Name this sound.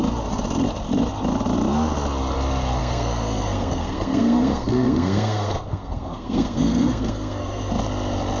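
motorcycle engine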